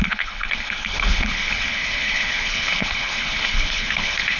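Splashdown from a water slide into the pool: a run of sharp slaps and splashes of water in the first second or so, easing into a steadier wash of water about two seconds in, with more splashes near the end.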